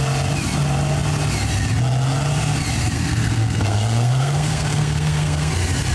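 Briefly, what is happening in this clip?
Engine of a lifted Dodge Ram mud truck revving hard.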